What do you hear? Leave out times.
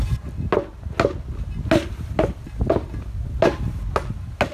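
A rattan practice sword striking a pell of stacked rubber tyres.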